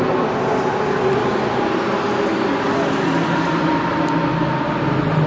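Lamborghini Essenza SCV12's naturally aspirated V12 engine running steadily at low revs.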